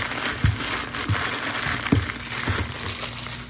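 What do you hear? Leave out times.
Packing being pulled out of a cardboard box.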